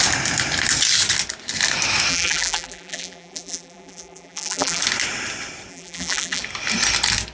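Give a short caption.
Foil wrapper of a Pokémon card booster pack crinkling and tearing as it is opened, in irregular bursts.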